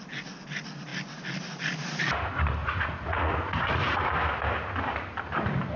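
A dog panting in quick, even breaths, about two and a half a second. About two and a half seconds in, this gives way to two Staffordshire-type dogs, an Amstaff and a Staffy, play-fighting on a wooden floor, with scuffling, claws clicking and bumps, loudest in the middle.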